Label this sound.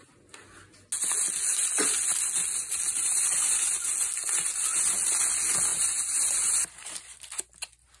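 packaging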